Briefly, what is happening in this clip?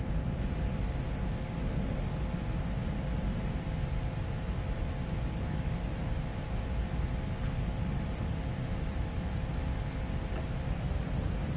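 Steady low rumble and hiss of background noise on a stationary onboard camera's microphone, with faint steady hums and no distinct event.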